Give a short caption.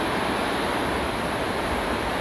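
Heavy rain falling in a steady downpour, an even rushing hiss that holds level throughout.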